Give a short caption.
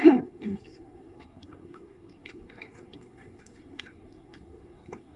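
Close-up chewing and crunching of crispy fried fish, with many small scattered crackles and clicks.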